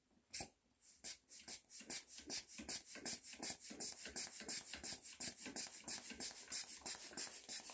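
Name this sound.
hand pump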